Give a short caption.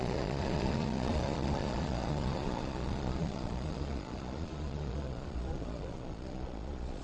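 Hong Kong Light Rail vehicle running along curved track at a stop.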